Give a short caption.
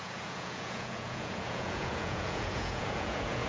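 A Class 66 diesel freight locomotive with an EMD two-stroke V12 engine passes, hauling an intermodal container train.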